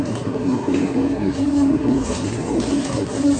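A steady rushing noise like running water, with a low hum throughout. Faint soft wet sounds of fingers mixing rice with curry come a few times.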